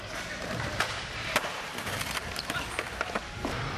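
Skateboard wheels rolling over a smooth concrete floor with a steady rumble, and a few sharp clacks of the board, the loudest about one and a half seconds in.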